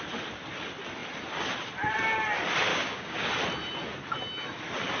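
A goat bleats once about one and a half seconds in, a short call that rises and falls, over a steady background hiss.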